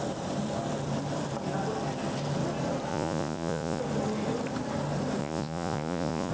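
Pork sizzling on a Korean barbecue tabletop grill: a steady hiss.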